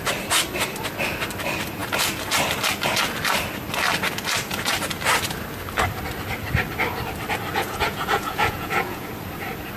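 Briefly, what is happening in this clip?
Jack Russell terrier sniffing hard with its nose down, hunting a lizard: scattered sniffs.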